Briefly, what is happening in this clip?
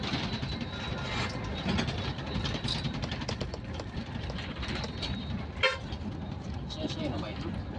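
Steady engine and road noise of a moving vehicle on a concrete road.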